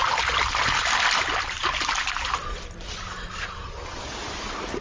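Water splashing and sloshing as a wire-mesh fish trap is handled in shallow water; the splashing stops a little past halfway and the sound drops to something fainter.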